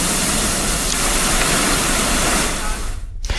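Whitewater rushing steadily through a canoe slalom channel, cutting off suddenly near the end.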